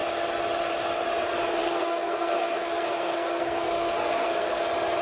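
3D-printed micro Pelton turbine spinning steadily under a garden-hose water jet, its wheel and DC-motor generator giving a steady hum over the hiss of spraying water.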